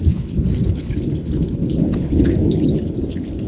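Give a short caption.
Thunderstorm: low thunder rumbling on and off, with scattered raindrops ticking.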